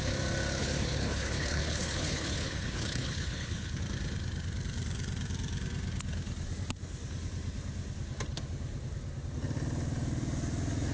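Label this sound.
ATV engine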